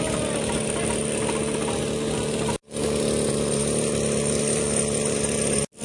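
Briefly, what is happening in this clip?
Swaraj 855 tractor's three-cylinder diesel engine running steadily.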